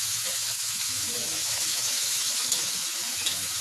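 Shrimp sizzling steadily as they fry in butter in a metal wok, stirred with a metal spatula. Twice near the end there is a sharp click of the spatula against the wok.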